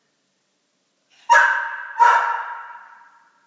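A golden retriever barking twice, about three quarters of a second apart, each bark trailing off with an echo.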